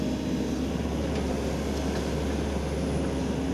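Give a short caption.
Komatsu PC130-7 excavator's diesel engine running under load with its hydraulics working the boom and grapple, a steady drone with a few light knocks. The hydraulics are back to normal power after the reducing control valve was cleaned and its O-ring replaced.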